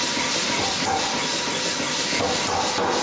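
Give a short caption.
Power hammer forging a glowing steel hammer head: the machine runs with a steady, loud hiss and clatter, and its dies strike in a quick, even beat.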